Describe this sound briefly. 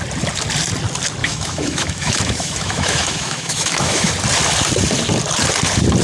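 Wind buffeting the microphone over water sloshing around a small wooden outrigger boat, with a few light knocks.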